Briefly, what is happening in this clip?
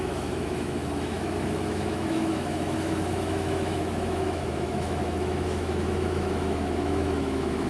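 Heavy diesel trucks running slowly, with short vehicle horn toots.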